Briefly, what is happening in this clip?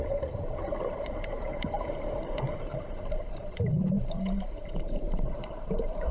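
Muffled underwater sound picked up by a submerged camera.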